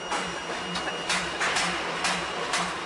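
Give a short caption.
Axial closed die rolling machine running with a steady drone and a high whine as it rolls a red-hot steel ring, with several sharp metallic knocks at irregular intervals.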